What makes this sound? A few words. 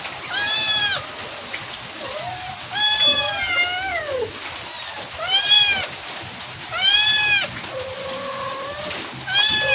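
cat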